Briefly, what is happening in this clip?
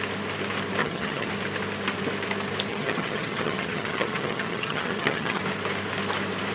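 Heavy rain falling steadily, an even wash of rain noise with many separate drop hits ticking through it.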